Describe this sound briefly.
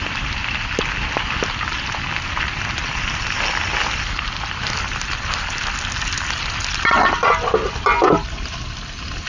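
Whole split chickens frying in hot oil in a wide metal pan over a wood fire.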